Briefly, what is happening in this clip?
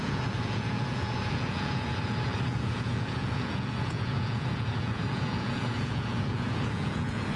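Vehicle driving steadily: constant road and engine noise that holds the same level throughout, with a faint steady whine above it.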